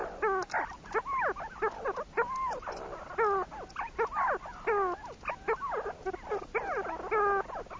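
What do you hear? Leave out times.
See-see partridges calling: a close-packed, continuous run of short whistled notes, many sliding down in pitch, overlapping as from more than one bird.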